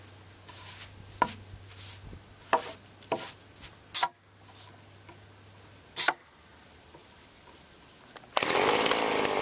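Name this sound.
chainsaw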